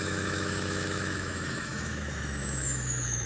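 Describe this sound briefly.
Turbocharged Cummins 350 marine diesel running steadily under load.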